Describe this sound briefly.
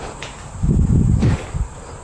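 Insects chirring steadily at a high pitch.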